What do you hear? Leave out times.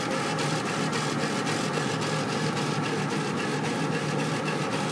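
Epilog laser engraver raster-engraving a photograph into wood: the laser head's carriage sweeps back and forth at speed, a steady mechanical whirr with a rapid, even beat as the head reverses at each line.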